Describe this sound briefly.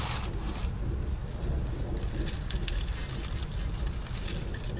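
Running noise inside an ES1P Lastochka electric train, heard through the carriage.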